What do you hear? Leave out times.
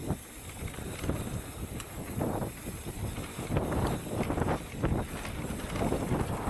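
Mountain bike running down a dirt downhill trail at speed: wind rushing over the microphone, with tyre noise and frequent knocks and rattles from the bike over rough ground.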